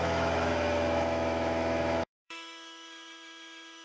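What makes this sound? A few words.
milling machine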